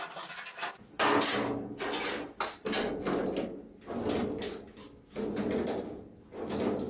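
Chain hoist being worked by hand, its chain rattling through the hoist in repeated pulls about once a second.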